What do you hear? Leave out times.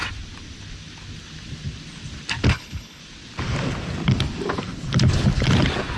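Fishing from a plastic kayak: a baitcasting rod and reel being cast and reeled in, with scattered sharp clicks and knocks of the gear against the hull over a low rumble.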